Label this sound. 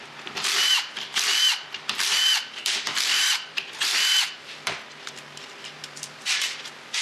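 impact wrench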